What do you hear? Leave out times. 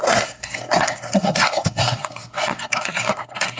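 Wrappers of 2020 Chronicles football card boxes and packs being torn open and crinkled by hand, in several stretches of crackling and rustling with short pauses between.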